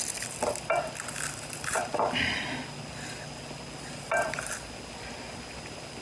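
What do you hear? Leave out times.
Metal garlic press clicking and tapping against a glass baking dish as garlic cloves are crushed and knocked out.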